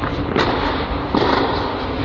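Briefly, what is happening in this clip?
Tennis ball struck by a racket and bouncing on a clay court during a rally.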